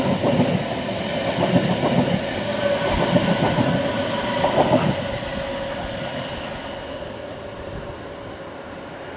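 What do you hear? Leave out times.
Rhein-Ruhr-Express electric multiple unit, a Siemens Desiro HC, passing below. Its wheels clatter over the rail joints in a regular clickety-clack, over a steady electric whine.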